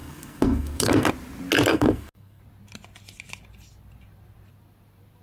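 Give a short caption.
Cosmetic packaging being handled and opened.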